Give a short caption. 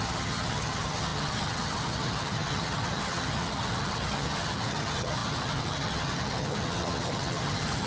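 Steady, even outdoor roar, like traffic noise.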